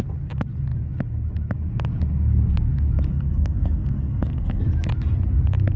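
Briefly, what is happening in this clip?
Steady low rumble of a vehicle moving along a street, its engine and road noise heard from on board, with frequent small rattles and knocks.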